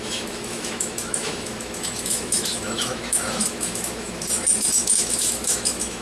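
A dog whining with high clicks scattered through, loudest about five seconds in, over a steady low hum.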